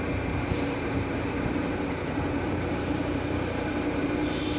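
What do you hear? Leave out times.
Hydraulic pump motor running steadily while a telescopic cylinder raises a dump bed.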